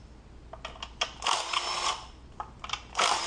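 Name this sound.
power tool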